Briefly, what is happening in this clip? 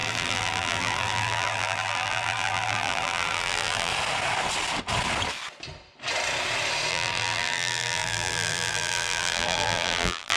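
Corded reciprocating saw cutting through the steel exhaust pipe to take off the factory muffler. It runs in several long stretches.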